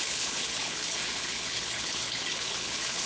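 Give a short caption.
Boneless chicken thighs searing in butter and olive oil in a skillet: a steady, even sizzle, with a couple of faint clicks from a utensil.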